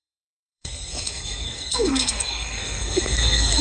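After nearly a second of silence, insects shrilling steadily in high tones over a low rumble, with a sharp click about two seconds in.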